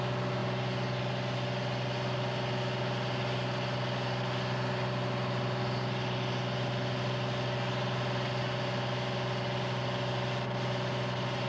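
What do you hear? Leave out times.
Fire truck engine running steadily at a raised speed.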